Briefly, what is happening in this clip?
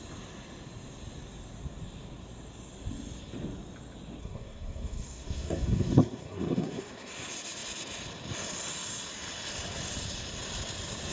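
Steam motor coach 'The Coffee Pot' (SMC1) working slowly in reverse.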